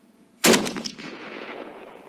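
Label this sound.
rifle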